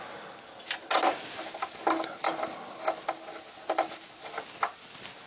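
A screwdriver and screw working at the power transformer in a MiniDisc deck's sheet-metal chassis as the transformer is screwed in: a series of irregular clicks and small metallic clinks, some ringing briefly.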